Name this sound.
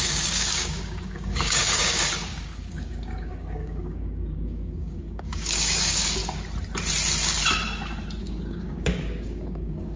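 sink faucet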